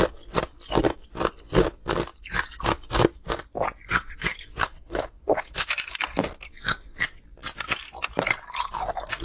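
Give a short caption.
Hard ice being bitten and chewed close to the microphones.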